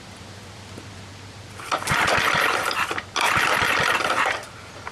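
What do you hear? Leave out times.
Unprimed old 2 hp Briggs & Stratton engine being pull-started by its recoil rope.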